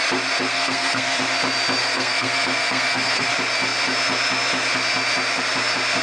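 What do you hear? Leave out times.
Hydraulic pump of a 30-ton shop press running under load as the ram pushes a rod out of a lathe tailstock.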